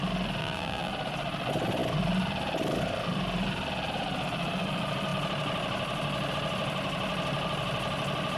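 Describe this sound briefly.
Yamaha F5 four-stroke single-cylinder outboard motor running steadily with its cowling off, with the slightly chattering beat typical of a single cylinder.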